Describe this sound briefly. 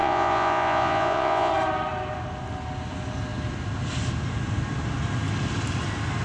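A GE Dash 9-44CW diesel locomotive's air horn sounding the grade-crossing signal.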